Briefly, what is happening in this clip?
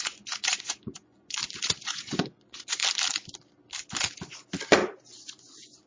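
Foil wrappers of 2012-13 Panini Certified hockey card packs crinkling as they are handled and cut open with scissors, in short irregular bursts.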